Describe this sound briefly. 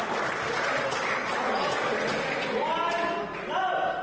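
Table tennis rally: the ball clicks sharply off the bats and table in quick succession.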